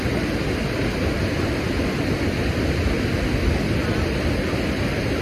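Steady rush of churning water flowing out below a dam spillway.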